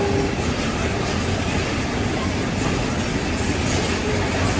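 Freight train of container wagons rolling past close by: a steady noise of wheels running on the rails, with a brief high tone right at the start.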